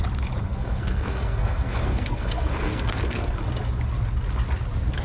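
Wind buffeting the microphone, a steady low rumble, with a few light clicks scattered through it.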